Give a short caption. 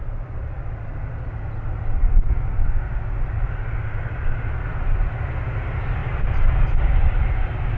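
Cessna Citation CJ3 business jet's twin Williams FJ44 turbofan engines running, the noise building steadily in loudness.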